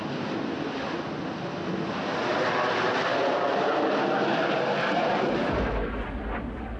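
Jet noise from an F/A-18 Classic Hornet's twin turbofans on takeoff and climb-out: a loud, steady roar that builds for about four seconds. About five seconds in it gives way to a deeper, duller rumble.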